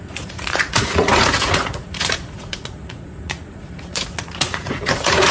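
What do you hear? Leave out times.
Plastic packaging of a ready-made rolled fried-tofu rice (yubu chobap) pack crinkling in the hands in irregular bursts as it is handled and torn open.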